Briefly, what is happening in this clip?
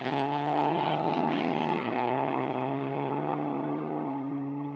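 Rally cars passing one after another, their engines revving hard and rising and falling in pitch through the gears.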